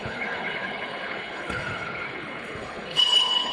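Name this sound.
bell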